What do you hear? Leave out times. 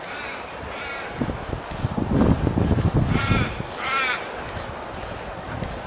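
Crows cawing.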